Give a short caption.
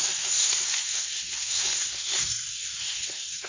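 Dry, cut wheat stalks rustling and crackling as they are gathered and bundled by hand, a continuous uneven hiss with a few sharper crackles.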